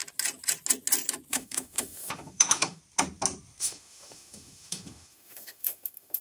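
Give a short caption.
Electric drill driving screws into a bamboo column.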